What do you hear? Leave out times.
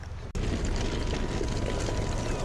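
A four-wheel-drive vehicle driving over a gravel track: a steady rumble of engine and tyres on loose stones, with wind buffeting the microphone.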